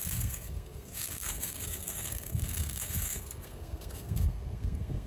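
Dry fallen leaves and dead grass crackling and rustling as a hand plucks mugwort shoots from the leaf litter, with a few short crackles, over the low rumble of wind on the microphone.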